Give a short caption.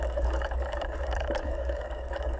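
A bike ridden over a rough, leaf-strewn dirt trail, heard from a handlebar-mounted camera: a steady low rumble of wind and vibration with frequent rattles and knocks.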